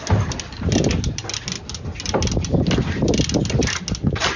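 Large conventional fishing reel being cranked hard, its gears clicking rapidly, as a hooked shark is reeled in on heavy tackle.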